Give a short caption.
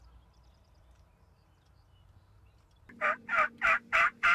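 Wild turkey calling.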